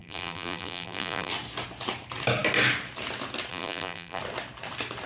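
Plastic wrapper of a small cookie packet crinkling and rustling as it is handled and opened, with a louder crackle about two and a half seconds in.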